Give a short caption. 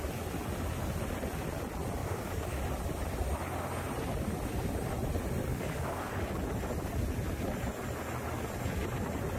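Motorboats running at speed side by side: a steady engine drone mixed with rushing water and wind. A faint high whine sits above it and shifts pitch a couple of times.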